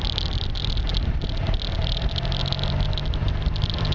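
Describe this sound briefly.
Maxi-scooter riding along a road, heard through a camera microphone covered with tape: a steady rush of engine and wind noise with a strange clicking running all through it, caused by the tape over the microphone.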